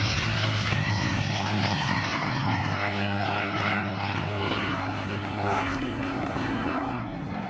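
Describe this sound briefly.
Spitfire's Rolls-Royce Merlin V12 engine and propeller on a low, fast pass.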